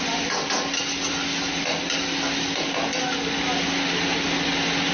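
A metal ladle stirs, scrapes and knocks against a steel wok as food is stir-fried, with a steady sizzle underneath. There are several sharp clinks in the first three seconds or so.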